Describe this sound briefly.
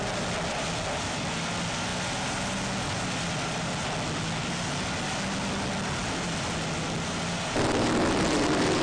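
Vermeer TG7000 tub grinder running, its engine and grinding of logs making a steady heavy machine noise.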